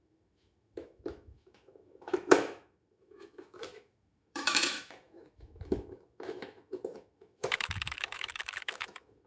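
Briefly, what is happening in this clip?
Hard plastic clicks, knocks and rattles as a Multilaser HO041 robot vacuum is opened by hand to get at its dust bin.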